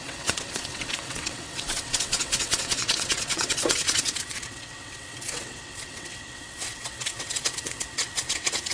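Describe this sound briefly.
Plastic ramen seasoning sachets crinkling and being shaken out over the pot, in about five bursts of rapid crackling.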